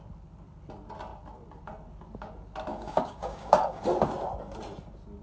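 Hand tin snips cutting thin galvanized sheet steel, a series of short crunching snips, with a louder stretch of the sheet flexing and rattling about halfway through.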